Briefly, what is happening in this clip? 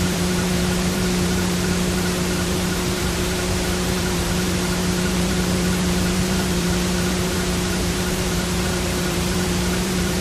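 Steady hiss with a constant low electrical hum, and no game or crowd sound standing out: the noise floor of an old analog videotape transfer.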